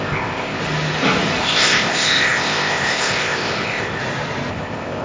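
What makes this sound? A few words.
aircraft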